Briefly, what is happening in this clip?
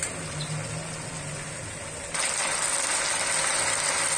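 A few light clicks of a metal spoon against a glass bowl as cumin paste is scraped out.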